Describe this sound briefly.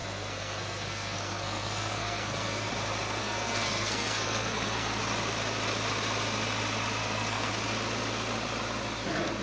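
JCB 3DX backhoe loader's diesel engine running steadily while it works.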